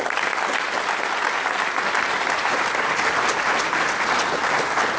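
Audience applauding, beginning with a few sharp claps that quickly fill in to steady clapping.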